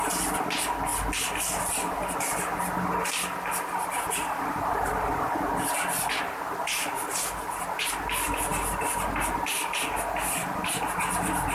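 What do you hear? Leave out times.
Chalk writing on a blackboard: faint, quick taps and scratches in short strokes as formulas are chalked up, over a steady low hum.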